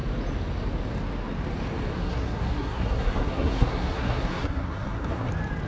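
Steady wind rumble and rolling road noise on a bicycle-mounted camera's microphone while riding, with town traffic around.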